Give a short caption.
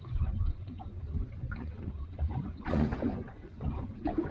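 Water lapping against the hull of a small fishing boat.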